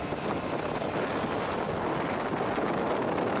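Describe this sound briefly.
Sand buggy engine running steadily as the open-frame buggy drives over the dunes: a loud, continuous mechanical noise.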